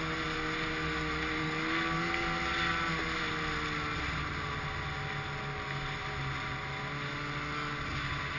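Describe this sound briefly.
Snowmobile engine running at varying throttle, its pitch rising and falling in waves.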